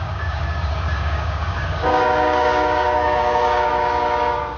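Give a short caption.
Diesel-hauled freight train with covered hopper cars rumbling steadily past.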